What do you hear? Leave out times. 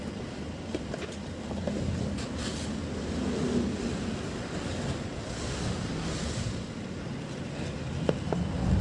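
Cardboard box and a plastic pen multimeter handled on a tile floor.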